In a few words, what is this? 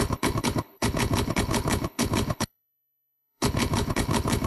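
typewriter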